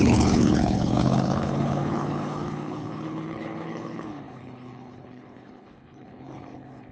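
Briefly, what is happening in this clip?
Several modified cars pulling away one after another: each engine revs up with a rising pitch, goes past and fades off.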